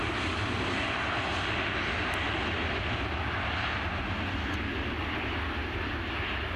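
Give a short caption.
Finnair Embraer 190's twin turbofan engines at takeoff power through the takeoff roll on a wet runway: steady jet noise.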